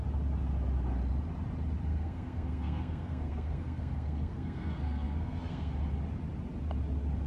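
A steady low rumble, and a single sharp tap near the end as a putter strikes a golf ball.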